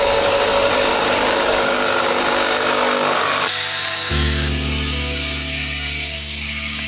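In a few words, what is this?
power tool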